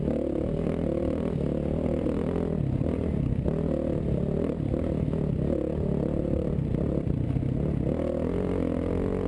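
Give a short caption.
Four-stroke dirt bike engine running hard under load, its pitch wavering up and down with the throttle, with wind noise on the helmet-mounted microphone and rattling from the bike over rough ground.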